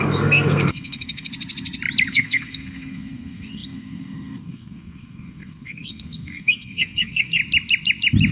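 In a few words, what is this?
boat engine, birds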